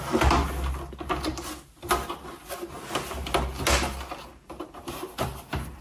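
Light plastic clicks and rattles as parts inside an opened Melitta CI Touch coffee machine are handled and fitted, with one sharper click about three and a half seconds in.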